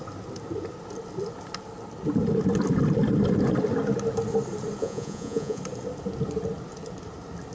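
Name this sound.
scuba bubbles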